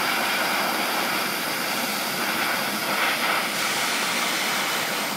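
Propane torch burning with a steady hiss while its flame heats a soldered joint on heavy-gauge power terminals.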